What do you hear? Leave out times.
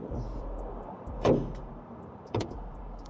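The front trunk lid of a Porsche Taycan being shut.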